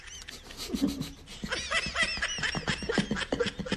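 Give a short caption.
A sharp thump.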